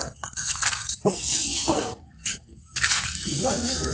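Leaves rustling and twigs crackling in short spells as a leafy shrub is pushed aside by hand, with a near-silent gap a little past halfway.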